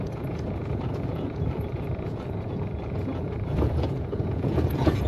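Isuzu FVZ280 truck's diesel engine and road noise heard from inside the cab while driving, a steady low rumble.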